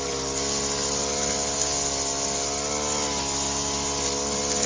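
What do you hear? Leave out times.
Honda backpack brushcutter's four-stroke engine running at cutting speed as it mows grass. Its pitch wavers up and down as the throttle is eased and opened.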